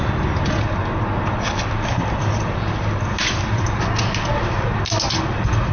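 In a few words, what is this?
clicks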